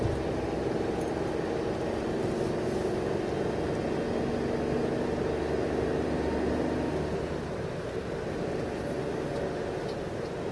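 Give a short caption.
Suzuki Jimny JB64 driving, heard from inside the cabin: its 660 cc turbocharged three-cylinder engine and road noise run steadily.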